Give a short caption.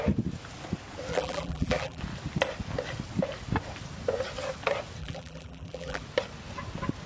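Spatula scraping and tapping against a non-stick frying pan in irregular strokes while chopped garlic and chili are stir-fried in oil.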